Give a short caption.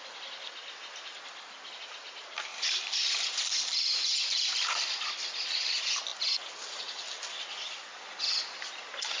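Small birds chirping and calling again and again, with a few sharp clicks in between.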